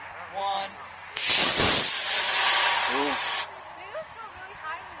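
Estes model rocket's black-powder motor igniting and lifting the rocket off the pad: a loud rushing hiss that starts suddenly about one and a half seconds in, lasts about two seconds and cuts off sharply as the motor burns out.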